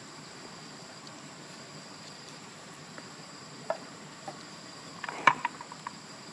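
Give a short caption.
Dry wooden sticks knocking together now and then as firewood is handled and laid on a small pile.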